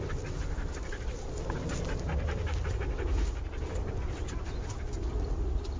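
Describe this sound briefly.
Black standard poodle panting steadily, close by.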